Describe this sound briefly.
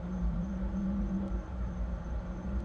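Steady low mechanical hum with faint held tones, and a few faint ticks.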